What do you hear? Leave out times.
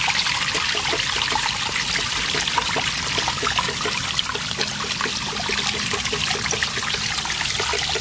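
Muddy water pouring from two pipes onto the paddles of a small homemade water wheel and splashing into a shallow pool below, a steady rushing splatter.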